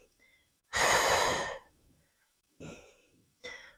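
A woman's single long, breathy exhale under exertion, about a second in, while holding a raised-leg pulse; two faint short breaths follow near the end.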